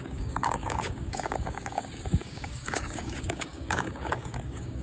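Irregular footsteps on a concrete sidewalk, a handful of sharp steps over a low steady rumble.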